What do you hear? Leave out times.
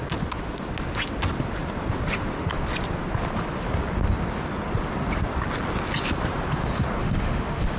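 Footsteps on a stony, gravelly roadside.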